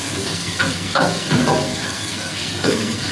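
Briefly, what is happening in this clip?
Whole lamb sizzling on an iron grill grate over wood embers, with a few sharp knocks and scrapes as the grate is pulled out from the fire.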